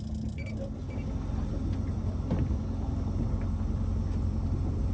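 Fishing boat's motor running steadily at trolling speed: a continuous low rumble with a faint steady hum.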